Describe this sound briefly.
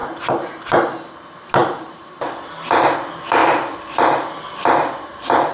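Large kitchen knife chopping peeled raw potatoes into thin slices on a wooden cutting board.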